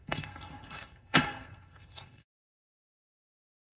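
Stack of paper one-dollar bills handled and gathered by hand, with two sharp knocks, the second louder, about a third of a second and one and a half seconds in. The sound then cuts out to dead silence a little under halfway through.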